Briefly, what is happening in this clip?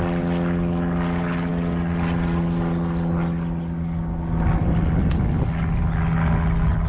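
Steady drone of a propeller airplane's engine, with many overtones.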